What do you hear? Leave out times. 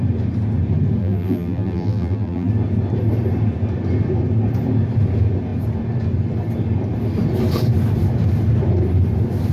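Passenger train running, heard from inside its rear carriage: a steady rumble of wheels on rail.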